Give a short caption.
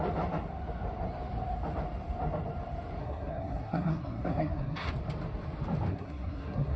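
Sotetsu 20000 series electric train running, heard from the driver's cab.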